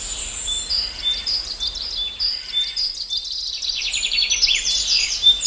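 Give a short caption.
Songbirds singing and chirping, with many quick repeated high notes and trills overlapping.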